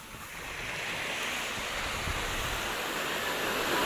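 Small waves breaking and washing up a sand beach, the rush of surf swelling and loudest near the end.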